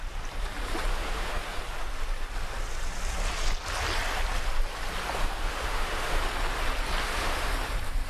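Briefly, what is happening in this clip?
Small waves washing up over a sandy shore: the hiss of the surf swells and eases a few times. Underneath is a low, gusting rumble of wind on the microphone.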